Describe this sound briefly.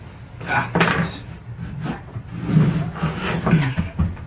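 Rummaging through workbench drawers and shelves for a small hand tool: a run of irregular knocks, clicks and clatters as drawers are opened and shut and things are shifted about.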